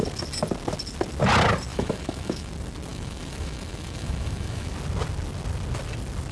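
A horse snorts once, loudly, about a second in, among light clicks and clinks of saddle tack; after that only a steady low rumble remains.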